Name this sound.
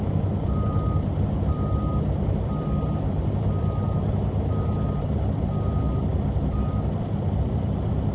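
reverse alarm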